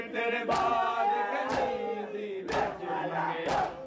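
Group of men chanting a Punjabi noha (Shia lament) in unison into a microphone, with a sharp slap about once a second from hands striking chests in matam, keeping the beat.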